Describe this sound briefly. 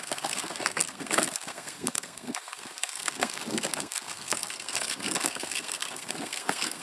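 Bicycle jolting along a rough dirt track, with a constant irregular rattle and knocking from the bike and its bouncing camera boom.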